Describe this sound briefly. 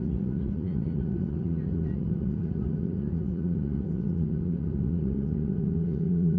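Cabin noise of a Boeing 737-800 taxiing, heard from inside the cabin.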